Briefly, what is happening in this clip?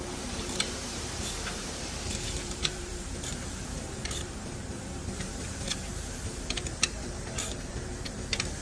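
Hand ratchet wrench clicking in short, irregular runs and small steel parts clinking as bolts are run in by hand, over a steady low workshop hum.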